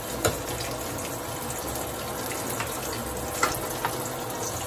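Egg-battered fish fillet sizzling in hot oil in a skillet, a steady hiss, with a few light clicks of a utensil against the pan or bowl.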